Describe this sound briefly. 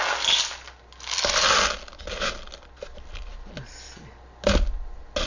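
Expanded clay pebbles (LECA) being poured and scooped into a clear plastic self-watering pot, rattling against the plastic in several short bursts, with scattered clicks and a few dull knocks of containers being handled.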